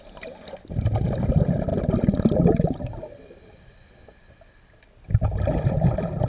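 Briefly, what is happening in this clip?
A diver breathing under water: several long rumbling bursts of exhaled bubbles, with a thinner hiss of the inhale between some of them.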